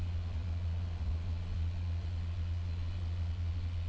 Soundscapes > Urban
Driving In A Vintage Taxi - Cuba on the way to Vinales
Taxi, Cuba, Vinales, A, way, Driving, Vintage, In